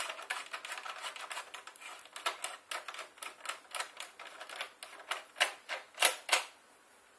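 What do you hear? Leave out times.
Metal screwdriver working the screws out of a rice grinder's plastic base: a run of quick, irregular clicks and scrapes, with a few louder knocks.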